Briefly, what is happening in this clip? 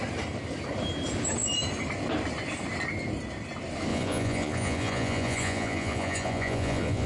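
A dump truck tipping a load of bricks: the bricks slide and clatter off the raised steel bed onto the pile.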